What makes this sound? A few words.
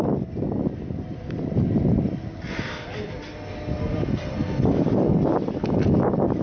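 wind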